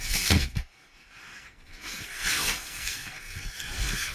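Avalanche snow churning over the skier's point-of-view camera: rough scraping and rubbing of snow against the camera and its microphone, with a heavy knock about half a second in and the rasping swelling again after a brief lull.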